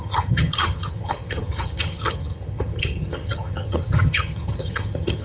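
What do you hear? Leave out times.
A person biting into and chewing crispy breadcrumb-coated fried chicken nuggets: irregular crunching and chewing.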